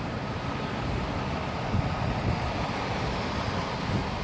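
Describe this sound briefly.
ALCO diesel locomotive running as it moves slowly on a switching move, with a steady heavy engine sound.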